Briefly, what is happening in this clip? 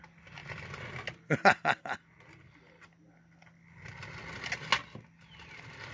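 Battery-powered toy remote-control car's small electric motor whining as it drives across a wooden deck, in two runs.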